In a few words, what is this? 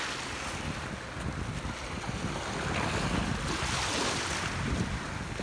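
waves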